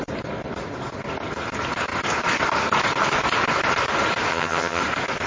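Crowd noise from a large seated audience reacting: a dense wash of many voices and scattered claps that swells about one and a half seconds in and eases toward the end.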